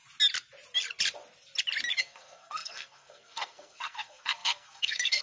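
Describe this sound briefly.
Asian glossy starling (cucak keling) singing steadily.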